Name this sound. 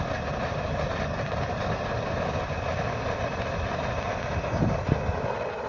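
gas burner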